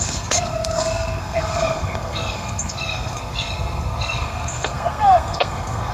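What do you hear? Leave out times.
Beagles baying, long drawn-out howls with wavering pitch, the voice of hounds running a rabbit's scent trail.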